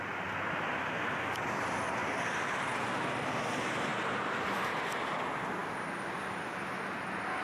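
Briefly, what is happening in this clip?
A vehicle passing.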